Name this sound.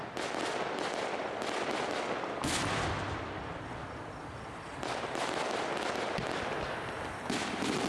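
fireworks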